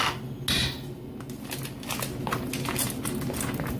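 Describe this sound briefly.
Clear plastic hummus tub handled and scraped out over a mixing bowl.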